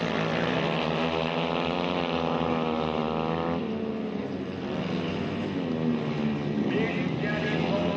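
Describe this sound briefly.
Several youth speedway motorcycle engines running at race pace, their pitch rising and falling as the riders open and close the throttle.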